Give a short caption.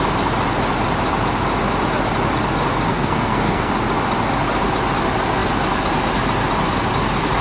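Steady engine rumble of large diesel intercity coaches running and moving slowly at close range.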